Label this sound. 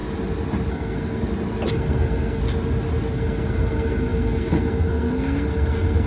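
bus interior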